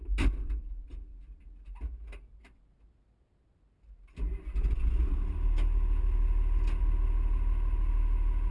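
A few clicks and knocks from the cab controls, the loudest about half a second in. Then, about four and a half seconds in, the M35A2 deuce-and-a-half's multifuel diesel engine starts and runs steadily, heard from inside the cab.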